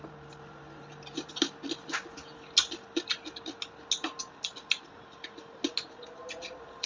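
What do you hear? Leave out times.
Crispy lechon kawali (deep-fried pork belly) crackling being broken apart by hand and eaten close to the microphone.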